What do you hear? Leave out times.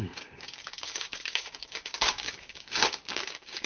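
Foil wrapper of a Panini Mosaic football card pack being crinkled and torn open by hand.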